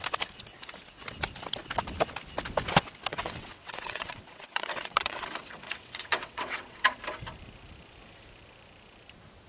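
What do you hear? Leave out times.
Irregular clicks, knocks and clatter of a screwdriver and the front panel of a portable air conditioner as the panel is unscrewed and lifted off.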